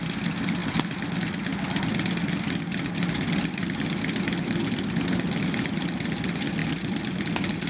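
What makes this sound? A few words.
motorcycle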